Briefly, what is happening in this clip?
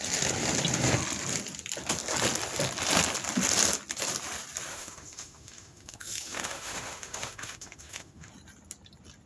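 A large clear plastic bag of popcorn crinkling and rustling as a hand rummages in it, in several loud spells, mixed with the crunch of popcorn being chewed.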